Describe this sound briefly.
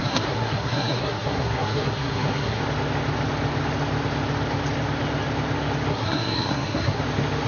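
An engine running steadily at idle, a constant low drone.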